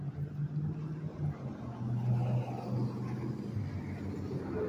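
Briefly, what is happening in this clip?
Car engines in street traffic: a low, steady rumble that swells and fades as vehicles pass.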